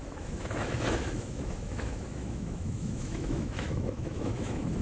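Wind buffeting the microphone of a snowboarder's action camera, over the hiss of a snowboard riding through deep powder snow, swelling briefly several times as the board turns.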